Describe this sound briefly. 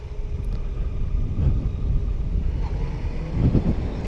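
Motorcycle riding downhill through mountain bends: the engine runs under steady wind and road noise.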